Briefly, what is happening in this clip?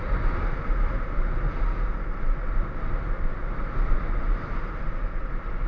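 Wind rushing over the microphone of a camera mounted on a moving bicycle, with a low, fluttering rumble, and the steady hum of the tyres rolling on a concrete road beneath it.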